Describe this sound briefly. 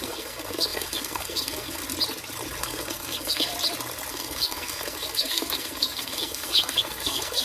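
A group of finches chattering at a feeder.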